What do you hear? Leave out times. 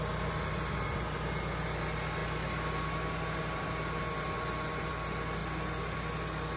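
Wood-Mizer portable band sawmill's gasoline engine running steadily at constant speed, with the band blade turning and sawdust blowing out of the chute.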